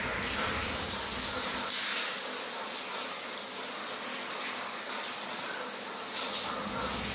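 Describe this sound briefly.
Handheld shower head spraying a steady stream of water onto a wet dog's coat and the tiled shower floor.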